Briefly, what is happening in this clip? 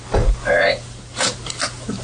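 Cardboard tripod box being handled and opened: rubbing and scraping of cardboard with scattered clicks and knocks.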